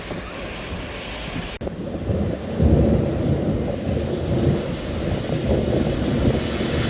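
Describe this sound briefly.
Heavy rain pouring down, a steady hiss.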